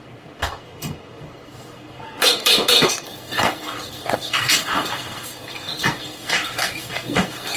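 Kitchen clatter: metal utensils and dishes knocking and clinking, a couple of single clicks and then a busy run of sharp knocks through the middle, over a faint steady hum.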